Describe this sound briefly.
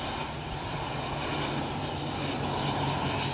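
Airliner engines heard from beside the runway in a string of short clips, the sound changing abruptly at each cut. Airbus A320-family jets run on the runway and on approach, and a small high-winged regional airliner lands. The loudest stretch.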